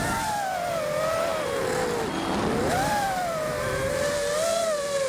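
Realacc FPV quadcopter's brushless motors and propellers whining in flight, over a rushing hiss. The pitch rises and falls with the throttle: it dips about halfway through, climbs again, then slowly falls toward the end.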